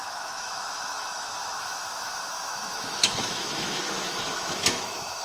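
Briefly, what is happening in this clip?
Steady hiss from a gas-fired live-steam model tram with its boiler in steam.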